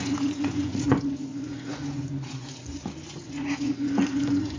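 Silicone spatula stirring and folding thick brownie batter with shredded zucchini, walnuts and chocolate chips in a glass batter bowl: wet squelching and scraping with scattered clicks of the spatula against the glass, loudest right at the start. A faint low hum comes and goes underneath.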